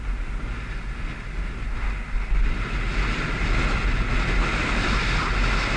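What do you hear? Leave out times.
Steady wind rushing over the microphone of a moving action camera, a noisy rush with a deep low rumble underneath.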